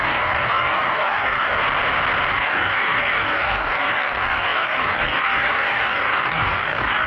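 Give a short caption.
Steady rush of wind over a motorcycle-mounted camera at road speed.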